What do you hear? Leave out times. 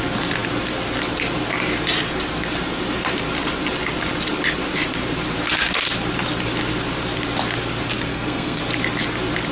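A cat chewing and biting food, heard as irregular short sharp clicks over a steady low hum.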